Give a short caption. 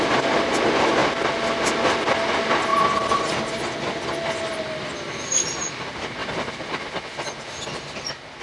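Hakone Tozan Railway 2000-series electric train running through a tunnel, heard from the cab: wheels clicking rapidly over the rail with a steady high tone.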